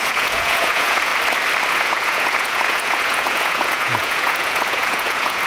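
Audience applauding steadily, a continuous patter of many hands clapping.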